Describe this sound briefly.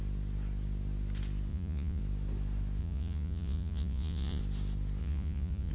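Propeller aircraft engines droning steadily at one unchanging pitch, with a few faint scrapes and ticks on top.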